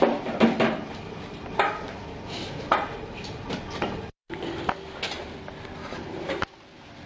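Plastic scraper dragged repeatedly across a chalk mould's perforated plate, scraping off excess wet chalk plaster: a run of rasping scrapes and light knocks, cut off briefly about halfway through.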